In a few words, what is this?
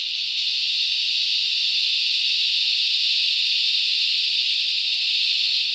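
cicadas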